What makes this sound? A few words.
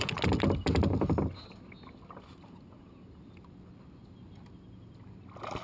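fishing reel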